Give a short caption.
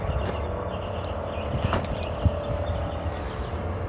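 Low rumble of wind and handling on a phone microphone as the car is walked around.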